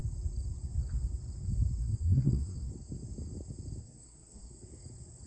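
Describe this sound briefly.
A steady, high chorus of crickets chirping in the grass.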